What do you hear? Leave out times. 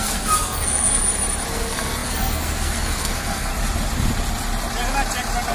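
A truck engine running at close range, a steady low rumble with people talking faintly in the background.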